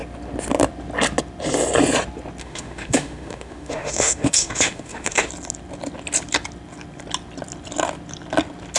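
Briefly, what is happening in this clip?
Close-up eating sounds of biting and chewing meat off a boiled chicken drumstick: irregular wet smacks and clicks.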